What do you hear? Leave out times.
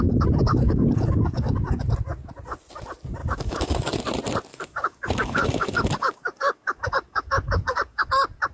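Chukar partridge calling, a long run of fast, repeated clucking notes.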